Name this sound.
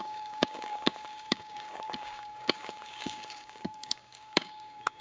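hand pick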